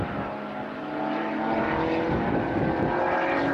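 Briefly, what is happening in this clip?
Spec Racer Ford race car engine running hard at speed, its note shifting up and down in pitch.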